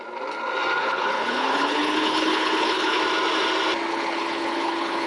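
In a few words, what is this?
electric blower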